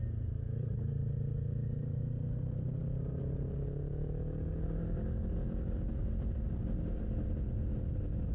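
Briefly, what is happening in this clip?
Kawasaki Z400's parallel-twin engine running under way while riding, its pitch rising and falling several times as the throttle and gears change.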